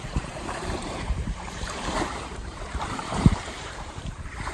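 Legs wading through shallow sea water, sloshing, with wind buffeting the microphone. There is a single low thump about three and a half seconds in.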